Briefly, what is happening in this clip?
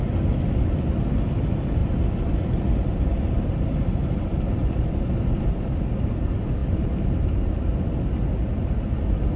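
Steady road and wind noise of a car driving on a highway, a loud, even low rumble without breaks.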